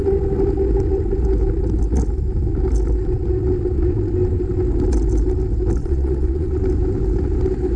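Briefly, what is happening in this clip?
Steady low rumble of wind on the microphone and tyre and road vibration from a camera mounted on a bicycle riding along a paved highway shoulder, with faint clicks here and there.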